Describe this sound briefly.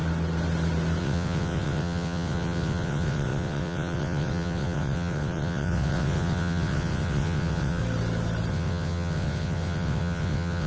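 Rayco RG100X stump grinder running hard while it grinds an oak stump, the engine note shifting with the load on the cutter wheel.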